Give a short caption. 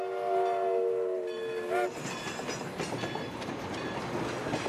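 Everett Railroad steam locomotive No. 11 blowing its chime whistle, several notes sounding together, in the long, long, short, long pattern of a grade-crossing signal.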